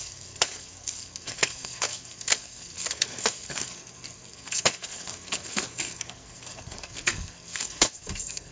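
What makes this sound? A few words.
smashing electronics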